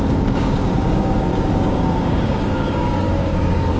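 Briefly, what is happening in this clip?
MAN A23 NG313 articulated city bus's diesel engine idling steadily.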